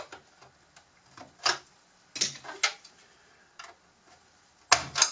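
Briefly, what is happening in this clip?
Hard plastic parts of a Bruder CAT D11 toy bulldozer body clicking and knocking as they are handled and pried at to get the nose section off. The clicks come in small clusters.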